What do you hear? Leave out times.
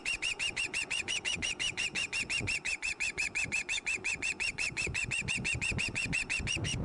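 Juvenile osprey squealing for food.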